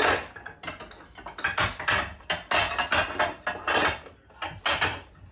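Kitchenware being handled: an irregular run of knocks and clatters as dishes and containers are moved about and picked through.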